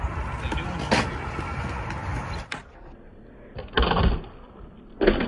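Low rumbling outdoor noise, then a thump about four seconds in and another just past five seconds as the electric mountainboard comes down from a jump off a skatepark ledge.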